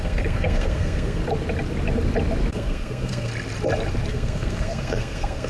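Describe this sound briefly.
Kayak being paddled through choppy water: water lapping and splashing at the hull, with scattered small splashes and knocks from the paddle and a steady low wind rumble on the action camera's microphone.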